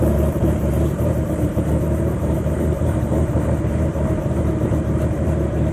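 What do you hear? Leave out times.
Light helicopter running steadily at ground idle on the apron: a constant engine and rotor hum with a fast, even pulsing.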